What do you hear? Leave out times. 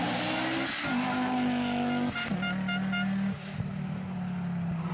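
Historic rally cars driven hard on a closed stage, their engines revving up and dropping back again and again as they accelerate and change gear, one car after another.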